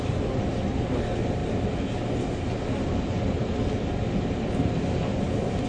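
Steady running noise of a passenger train carriage under way: a constant low rumble of the wheels on the track, heard from inside the car.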